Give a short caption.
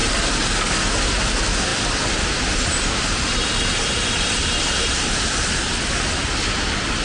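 Steady city street traffic noise: vehicles running along a busy road.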